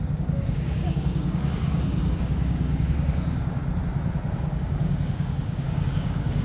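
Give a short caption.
City street ambience with road traffic and passers-by's voices.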